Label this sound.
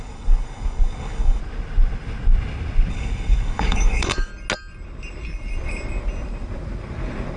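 footsteps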